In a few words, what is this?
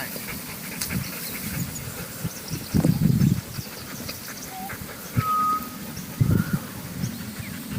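sheep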